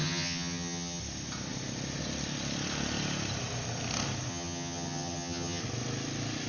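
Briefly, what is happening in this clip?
Four-stroke ATV engines running: a quad idling close by while a small youth quad rides around the track.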